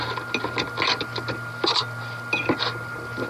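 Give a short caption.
Metal forks clinking and scraping against a ceramic bowl while stirring and tossing noodles.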